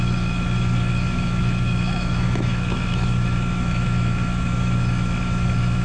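American Standard rooftop-style package air conditioner running: a steady low hum from its compressor and fans, with a thin steady high whine over it. A brief knock comes a little over two seconds in.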